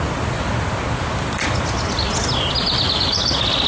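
A small songbird sings faintly: a short phrase of quick high chirps that runs into a rapid trill near the end. A single sharp click comes about one and a half seconds in.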